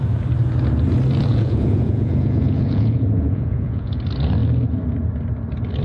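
Loud motor-vehicle engine rumbling, its level swelling and easing about every second and a half as if revved. It cuts in suddenly just after the start.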